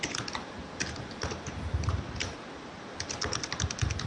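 Typing on a computer keyboard: irregular key clicks, a quicker run of keystrokes near the end and one louder keystroke just before it ends.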